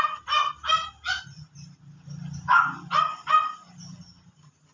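An animal calling in short, pitched calls, about three a second: a run of five at the start, then three more about two and a half seconds in.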